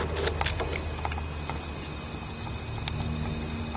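A quick run of light clicks and rustles in the first second, then a few faint scattered ticks, over a steady low hum.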